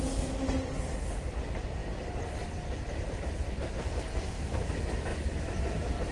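Steady running rumble of a passenger train's wheels on the rails, heard from the open doorway of a moving coach.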